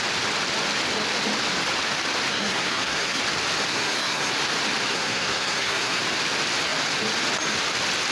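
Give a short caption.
Steady, even hiss of water.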